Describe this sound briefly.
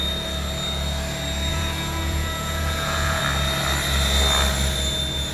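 Electric Logo 600 RC helicopter flying, its rotor noise and high motor-and-gear whine steady in pitch, swelling and fading several times as it passes close by.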